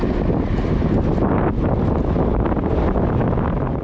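Steady wind buffeting the microphone of a camera on a moving bicycle, a continuous low rushing noise.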